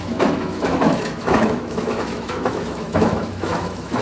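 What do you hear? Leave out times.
Cumberland 12" x 16" plastic granulator with a 7.5 HP motor, running and grinding pieces of plastic sheet. Its steady machine hum sits under a continuous, irregular clatter of cracking and knocking as the plastic is chopped.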